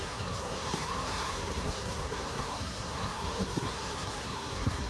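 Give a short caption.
Steady mechanical noise of an airport ramp, with a few short knocks and clanks scattered through it.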